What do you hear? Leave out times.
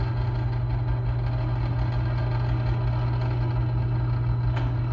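Electric winch motor of a ceiling-mounted, fold-up basketball backstop running steadily as it folds the backstop up toward the ceiling: a constant low mechanical hum.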